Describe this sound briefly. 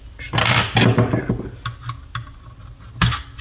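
Clicks and rattles of small parts being handled: the plastic housing and circuit board of a ThinkPad Thunderbolt 3 dock knocked about while metal tweezers work a small internal connector loose.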